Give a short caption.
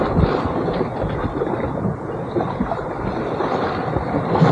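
Sea water sloshing and splashing close to the microphone in irregular small strokes.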